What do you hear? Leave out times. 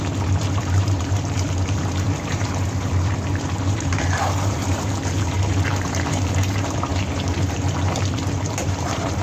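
Chicken caldereta stew simmering and bubbling in a pan, over a steady low hum.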